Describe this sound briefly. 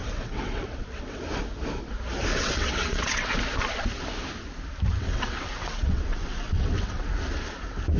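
Footsteps and knocks on bare wooden attic floorboards, with camera handling noise and rustling.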